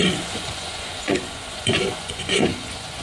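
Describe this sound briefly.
Gluten-free mushroom meat-substitute pieces sizzling steadily in a nonstick frying pan as they are turned one by one with a utensil. A scattered series of light taps and scrapes of the utensil against the pan comes through.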